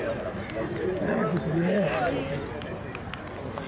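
Men's voices talking and calling across the field, loudest in the first half, fading to a low murmur of background chatter.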